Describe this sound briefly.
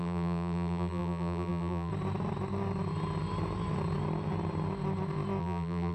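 Steady hum of a drone's electric motors and propellers, picked up by the camera mounted on it, several pitches wavering slightly.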